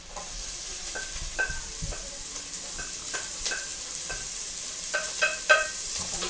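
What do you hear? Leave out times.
Chopped onion and garlic sizzling as they sauté in a nonstick pot. A wooden spatula stirs them, scraping and knocking against the pot many times, with one louder knock late on.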